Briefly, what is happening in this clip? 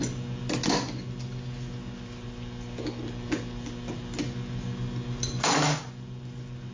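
Steel channel-lock pliers clicking and scraping against a Delco 37MT starter's armature shaft as its snap ring is worked off.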